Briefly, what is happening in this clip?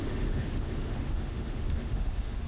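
Steady low rumble of a Steamship Authority ferry's engines, with a constant hum running through it, under wind buffeting the microphone.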